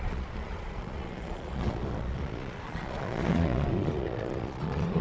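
Inline skate wheels rolling over stone paving slabs: a steady rough rumble that grows louder about three and a half seconds in.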